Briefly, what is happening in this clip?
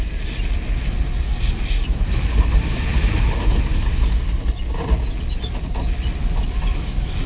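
Go-kart engine running as the kart is driven round the track, heard from on board with heavy wind rumble on the microphone.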